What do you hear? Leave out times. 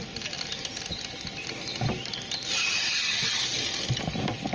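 Fishing reel clicking irregularly as a hooked fish is played in on a feeder rod.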